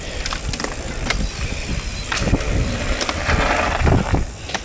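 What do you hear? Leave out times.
Mountain bike rolling over a dirt trail: tyre noise with scattered rattles and clicks from the bike.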